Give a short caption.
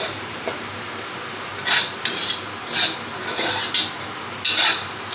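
Metal spatula scraping dry-fried grated coconut out of a steel wok into a stainless steel bowl: a run of about fifteen short, irregular rasping scrapes.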